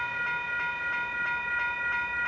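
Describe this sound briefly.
A bell rings steadily while an approaching freight train's diesel locomotives build from a low rumble.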